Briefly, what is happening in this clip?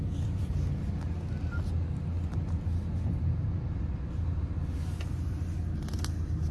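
A car's engine and road noise while driving: a steady low rumble, with a few faint knocks and clicks.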